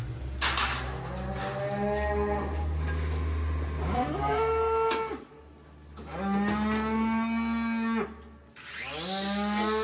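A cow restrained in a hoof-trimming chute mooing repeatedly: about four long, drawn-out calls, with a low steady hum underneath.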